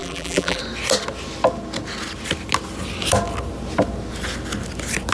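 Tarot cards being laid and tapped on a wooden table top: about nine light, sharp clicks at uneven intervals, the loudest about three seconds in.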